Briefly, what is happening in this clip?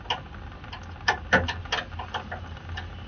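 Wrench and metal fuel-line fittings clinking irregularly as the fuel filter is unbolted from under a Toyota Tundra.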